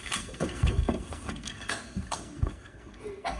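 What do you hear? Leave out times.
Irregular plastic clicks and knocks with a few heavier thuds, from a Nerf blaster being gripped and handled close to the recording phone.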